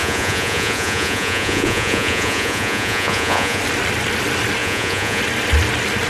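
Sugar syrup boiling in a pan, a steady fizzing bubble, as it is cooked down toward one-string consistency. A low thump near the end.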